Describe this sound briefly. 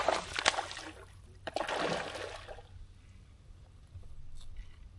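Water sloshing and splashing in two bursts.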